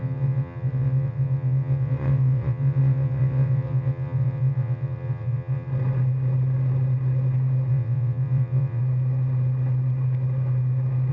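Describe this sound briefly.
Steady low drone of a towing wake boat's engine under the rush of water.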